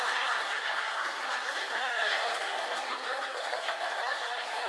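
Audience laughing, a broad wave of many people that slowly dies down.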